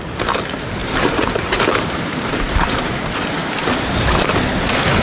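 Wind on the microphone and sea surf washing in a rocky gully, with a few sharp footsteps on rock as the walker moves across the shore.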